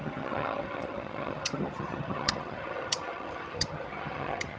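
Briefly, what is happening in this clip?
A steady mechanical drone, like a distant engine, with a hum that slowly falls in pitch.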